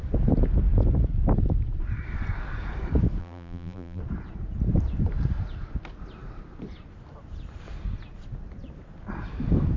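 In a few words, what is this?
wind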